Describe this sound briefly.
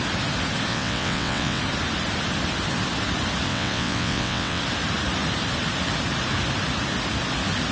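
Rushing water of a waterfall and boulder-strewn stream, a steady, even rush.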